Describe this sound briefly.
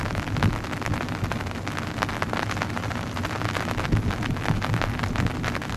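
Wind buffeting the microphone: a rough, steady rumble and hiss with small crackles throughout, and a faint low hum underneath.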